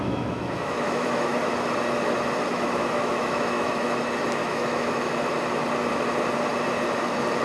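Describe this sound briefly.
Steady machine hum with hiss and no speech.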